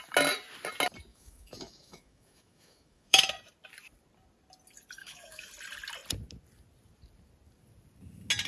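Camp cooking gear handled on sand: a small metal pot and stove clinking, then water poured from a plastic bottle into the pot, with sharp clicks. Near the end comes the low, even sound of the canister stove burning under the pot.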